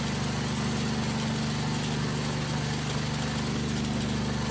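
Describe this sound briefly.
Trailer-mounted wood chipper's gas engine running steadily while pine branches are fed through it, with short bursts of shredding noise as branches are chipped.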